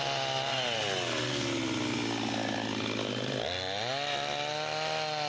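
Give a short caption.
Two-stroke chainsaw running at high revs, ripping lengthwise along a wooden plank. Its pitch sags and climbs back several times.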